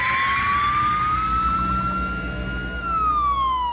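Emergency-vehicle siren wailing: one slow rise in pitch over about three seconds, then falling away near the end, over a low rumble.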